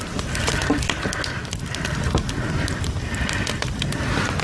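Wood campfire crackling, with irregular sharp pops, the loudest about a second in.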